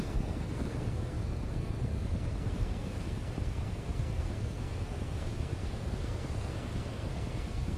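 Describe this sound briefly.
Ocean surf breaking on a sandy beach, with heavy wind buffeting on the microphone. Waves wash up more loudly a few times.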